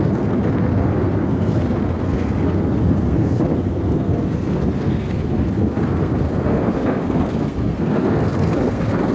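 Diesel locomotive running steadily as it hauls a freight train of tank wagons, a continuous low rumble.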